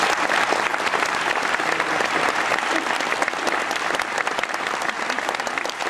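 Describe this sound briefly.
Audience applauding.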